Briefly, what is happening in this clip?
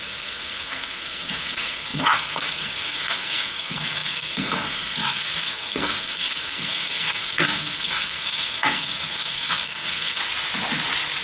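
Chopped onion, garlic and ginger frying in a nonstick pan.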